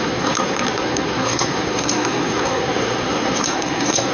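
Sparse, irregular light clicks and taps of an African grey parrot's beak nibbling at a small hard object held up to it.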